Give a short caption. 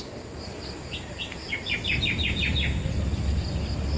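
Birds chirping faintly.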